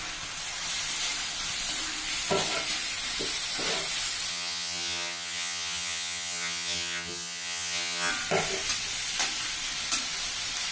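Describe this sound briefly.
Chopped onions sizzling in hot oil in a kadai while a perforated metal spatula stirs them, a steady hiss broken by irregular sharp clicks and scrapes of the spatula against the pan.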